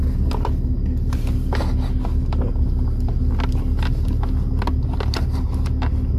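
Small clicks and scrapes of a plastic pry tool and fingers working the cup holder trim panel, with one sharper click about half a second in, over a steady low hum.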